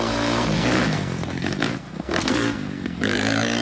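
Dirt bike engine revving hard under acceleration, its note climbing, falling back about two seconds in and then climbing again, as when shifting up through the gears.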